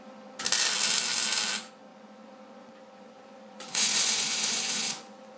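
Wire-feed welder laying two tack welds on steel, each a crackling burst of about a second, the second starting about three and a half seconds in. A steady hum runs between the two welds.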